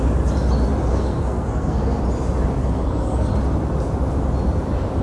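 Small songbirds giving short, thin, high chirps every second or so over a steady low rumble of distant traffic.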